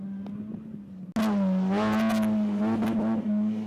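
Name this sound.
rally car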